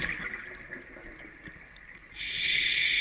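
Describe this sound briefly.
Scuba diver breathing through a regulator underwater.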